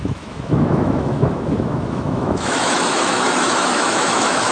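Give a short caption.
Low rumble of thunder.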